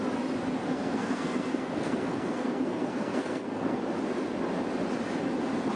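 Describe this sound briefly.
BNSF double-stack intermodal freight train's container cars rolling past: a steady rumble of steel wheels on the rails, with repeated clicks as the wheels run over the track.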